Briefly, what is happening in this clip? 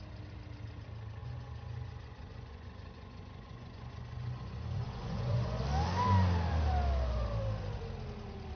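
1974 Steyr-Puch Pinzgauer 710K's air-cooled four-cylinder engine running as the vehicle is driven.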